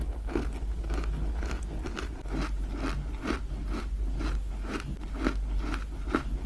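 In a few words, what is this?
chewing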